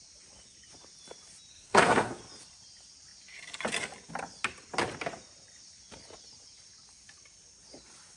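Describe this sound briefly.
Scattered sharp knocks and short scraping sounds.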